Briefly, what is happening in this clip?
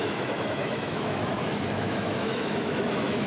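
Double-stack intermodal train passing at close range: the well cars' wheels rolling steadily over the rails, a loud, continuous rumble and clatter.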